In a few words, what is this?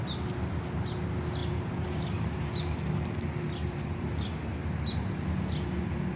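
bird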